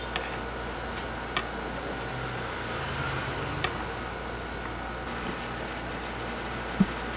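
Steady hum of room ventilation, with a few faint clicks and one dull knock about six and a half seconds in from knife work on beef ribs at a cutting board.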